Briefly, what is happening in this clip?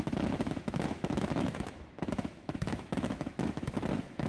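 Fireworks finale.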